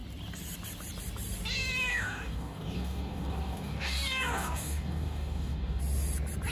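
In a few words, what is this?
cat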